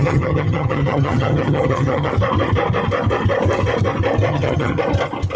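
Outrigger fishing boat's engine running steadily with a rapid low thudding, then cutting off right at the end.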